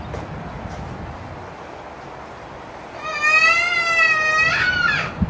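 An animal's long, high-pitched call, cat-like, lasting nearly two seconds from about two and a half seconds in and dropping in pitch at its end. A short low thud follows just before the end.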